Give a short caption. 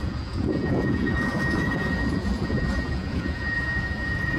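Bombardier Flexity 2 tram's steel wheels squealing on the rails: a steady high-pitched squeal that wavers slightly in pitch, over a low rumble.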